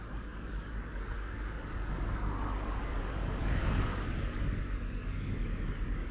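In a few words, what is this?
car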